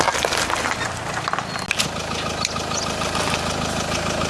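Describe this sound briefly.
A car's engine runs slowly at idle while its tyre rolls over and crushes vegetables such as cucumbers and cabbages.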